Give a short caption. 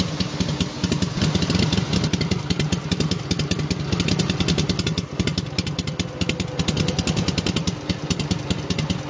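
Replica S&S 1948 Harley-Davidson Panhead V-twin engine running steadily at idle.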